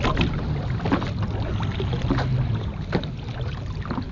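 Lake water lapping and splashing against the side of a fishing boat while a fish is netted, in short irregular splashes over a steady low rumble.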